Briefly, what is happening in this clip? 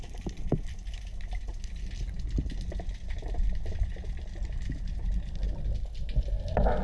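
Underwater ambience heard through a diver's camera housing.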